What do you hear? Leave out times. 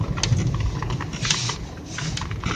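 Inside a car driving slowly on a snow-packed road: a steady low rumble of engine and tyres, with many irregular light clicks and crackles on top.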